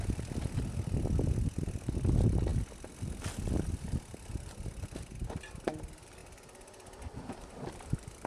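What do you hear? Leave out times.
Specialized Levo SL electric mountain bike riding over wet roots and dirt: tyres rumbling, with knocks and rattles from the bike as it hits the roots.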